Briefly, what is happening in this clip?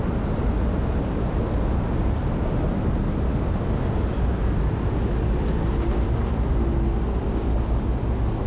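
Steady city road traffic noise heard from a moving bicycle, with motor vehicles passing and a low rumble.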